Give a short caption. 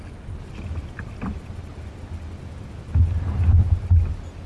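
Water lapping and slapping against a kayak's hull close to the camera.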